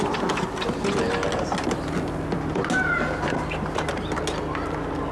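Scattered clicks and knocks of hands handling a small aluminium box and its latches, over a steady low hum, with a brief high chirp about two and a half seconds in.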